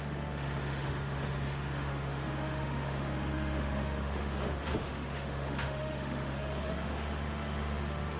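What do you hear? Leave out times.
Excavator diesel engine running steadily under hydraulic load while its bucket grabs and pulls logs and branches from a firewood pile, with repeated cracking, snapping and knocking of wood.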